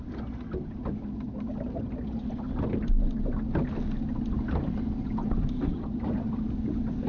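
Boat's motor running steadily with a low hum, under wind rumbling on the microphone as the boat rocks. A single thump about two and a half seconds in.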